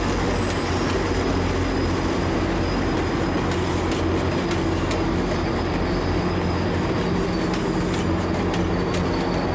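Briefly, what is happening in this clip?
GO Transit diesel locomotive hauling bilevel passenger coaches past.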